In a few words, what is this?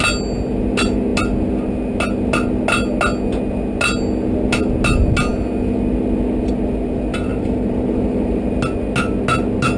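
anvil hammering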